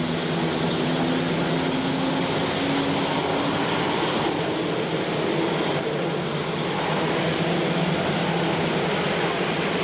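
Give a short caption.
Airbus A350's Rolls-Royce Trent XWB engines at takeoff power, a steady jet roar through the takeoff roll and lift-off, with insects chirping in a steady high tone behind.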